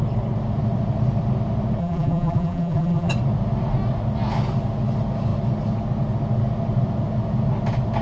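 Steady low mechanical hum, with one sharp click a little past three seconds in.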